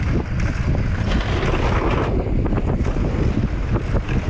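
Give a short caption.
Wind rushing over the microphone of a camera on a mountain bike riding fast downhill on a dirt trail, with the tyres crunching over dirt and the bike rattling and knocking over bumps.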